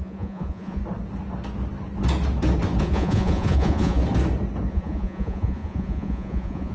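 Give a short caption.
Beko WRE6512BWW front-loading washing machine on a spin burst during its Down Wear programme.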